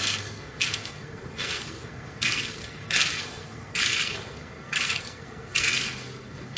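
Repeated crunching in gravel, about one crunch every three-quarters of a second, over a faint low hum.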